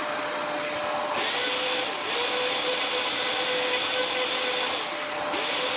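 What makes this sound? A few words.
vacuum and router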